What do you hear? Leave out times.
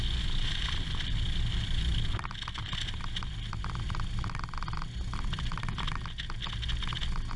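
Cessna single-engine piston aircraft running at low power as it rolls along a grass airstrip, heard from outside the cabin with wind noise.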